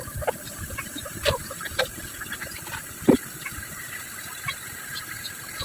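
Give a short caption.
A dog being bathed by hand: scattered small splashes and rubbing sounds as soapy fur is worked.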